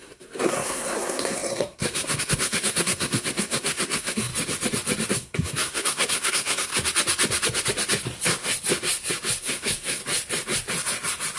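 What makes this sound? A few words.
shoe brush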